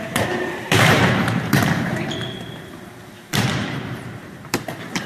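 Volleyballs being struck and bouncing on a wooden gym floor: a string of about six sharp smacks and thuds, the loudest about a second in, just under two seconds in and past the halfway point, each one echoing in the large gym.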